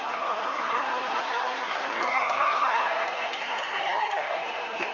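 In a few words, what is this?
crowd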